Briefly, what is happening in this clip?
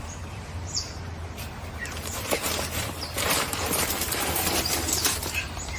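A paper bag of white powder rustles and pours into a steel wheelbarrow of sand.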